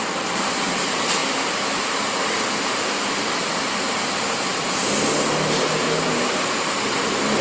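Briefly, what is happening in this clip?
Steady hum and whir of a standing New York City subway train's air-conditioning and onboard equipment.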